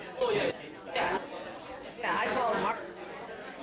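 Indistinct voices of people talking among themselves: short snatches of conversational speech with pauses between.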